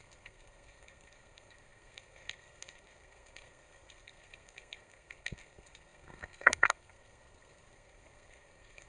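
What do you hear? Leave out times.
Underwater sound heard through a camera housing.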